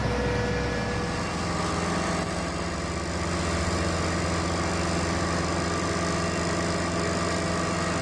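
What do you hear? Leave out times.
Engines of concrete-floor machinery running steadily.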